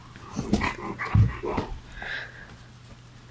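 Two dogs playing over a fabric toy: a quick flurry of short dog noises and scuffling in the first half, with a sharp thump about a second in.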